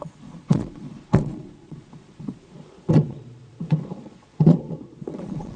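Bicycle rattling over bumps on a rough dirt track: a string of irregular sharp knocks and clatters, the two loudest about a second in and about four and a half seconds in.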